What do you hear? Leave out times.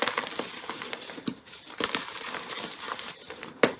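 Hands squeezing and crumbling broken chunks of a powder-coated gym chalk block: a continuous dry crunching and crackling, with sharper cracks now and then as pieces give way.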